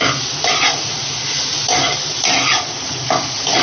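Soya chunks sizzling as they are stir-fried in spiced masala over raised heat (the Bengali kosha step), with about seven scrapes of the stirring against the pan; the loudest scrape comes about two and a half seconds in.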